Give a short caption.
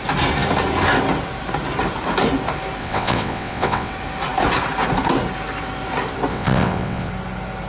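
A wire air-fryer tray loaded with breaded chicken clinking and clanking as it is slid into a countertop air fryer oven: a run of sharp metal clicks.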